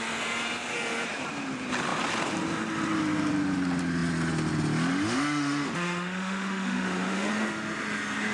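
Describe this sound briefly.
A vehicle engine running under changing load.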